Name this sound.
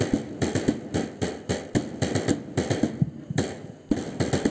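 drum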